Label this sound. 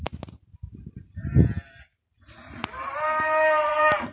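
cow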